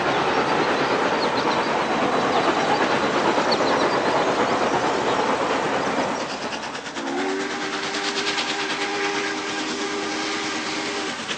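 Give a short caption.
Norfolk & Western Class J 611's excursion train rolling along the track, a steady rush of wheel and rail noise with clickety-clack.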